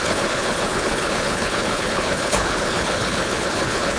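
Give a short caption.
Audi A4 B5's 1.8-litre 20-valve four-cylinder engine (ADR) idling unevenly with a misfire.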